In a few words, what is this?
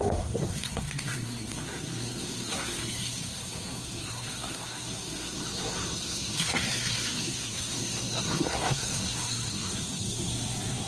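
water splash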